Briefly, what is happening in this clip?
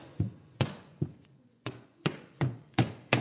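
Sharp slaps and thunks of hands on hardcover atlas books and of the books on a table, played as group percussion.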